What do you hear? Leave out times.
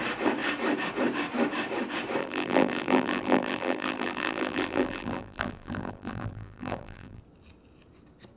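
Handsaw resawing a block of curly soft maple in half with rapid, even strokes.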